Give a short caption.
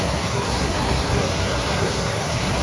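Water gushing from a fire hydrant that has been sheared off by a vehicle: a tall column spraying up and raining down onto the street, heard as a loud, steady rush.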